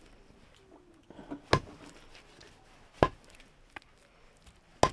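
A knife chopping raw chicken on a wooden chopping block: three sharp chops about a second and a half apart, with a faint tap in between.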